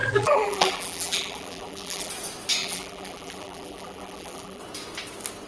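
Metallic clinks and rattles from a wire birdcage, a few scattered taps over several seconds, as a millet spray is pushed against the bars. A short squeal comes near the start.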